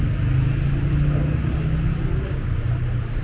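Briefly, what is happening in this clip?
Busy city street ambience.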